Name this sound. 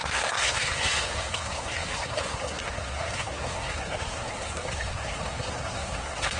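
water splashing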